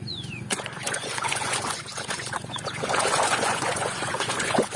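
Water splashing and trickling as a mud-caked plastic toy train is swished and rubbed by hand in a basin of water, with a couple of sharp clicks.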